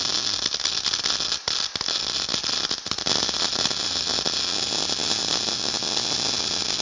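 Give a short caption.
Electric arc welding of steel tube legs onto a steel plate.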